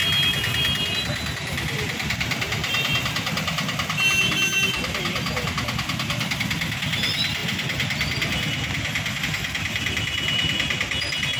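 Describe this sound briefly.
Street traffic in a jam, with motorbike, scooter and car engines running and people's voices in the background. Now and then short, steady, high-pitched beeps, like vehicle horns, sound over it.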